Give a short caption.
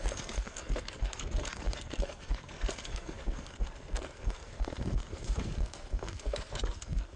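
Running footsteps.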